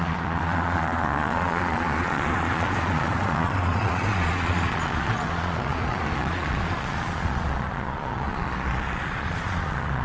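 Airbus A320's twin IAE V2500 jet engines running steadily as the airliner rolls onto the runway for takeoff, a loud even rush with a low hum beneath.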